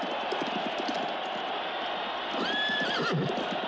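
Horses' hooves clattering in a quick, uneven run over a steady noisy background, with one horse whinnying loudly for about a second near the end.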